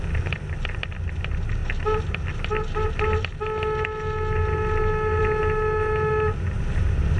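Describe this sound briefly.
Wind rumbling on a moving camera's microphone, with a vehicle horn sounding.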